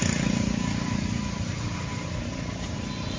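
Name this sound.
road traffic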